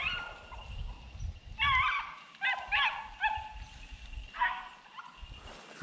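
Beagles baying on a rabbit chase: about five short, wavering bays spread over a few seconds.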